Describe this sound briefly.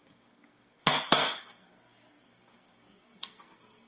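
Steel rifle parts and a steel punch clinking and knocking against each other and the wooden bench: about eight sharp metallic knocks at uneven spacing, with lighter clicks in between.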